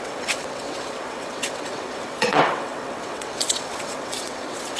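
A metal chef's knife set down on the worktable with a short clatter about two and a half seconds in, among faint small clicks and rustles of a shallot's dry skin being peeled by hand.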